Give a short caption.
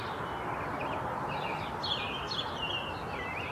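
Many small birds chirping and singing continuously, a busy overlapping run of short, varied high notes, over a steady background rush of noise.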